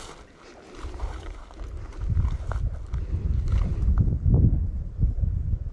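Wind buffeting the microphone: a low, gusting rumble that sets in about half a second in and grows stronger, with a few faint clicks before it.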